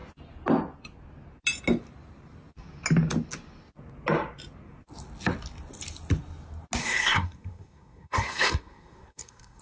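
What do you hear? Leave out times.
Food and utensils being handled and cut on plates and boards.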